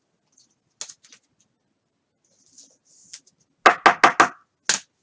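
Sharp hard knocks: four in quick succession about four seconds in, then one more half a second later, with faint handling sounds before them.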